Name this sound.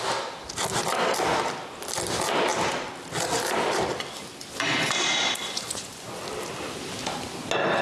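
pork crackling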